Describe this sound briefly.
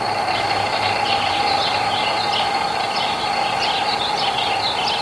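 OBX GT28R ball-bearing turbo's compressor wheel coasting down, a faint steady whir that slowly fades.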